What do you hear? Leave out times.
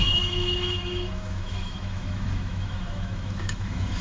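Steady low hum of background road traffic.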